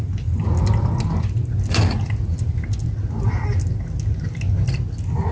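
Persian mother cat licking and chewing at her newborn kitten and its umbilical cord, soft wet sounds over a steady low hum. A sharp click comes about one and a half seconds in, and a faint short mew near the end.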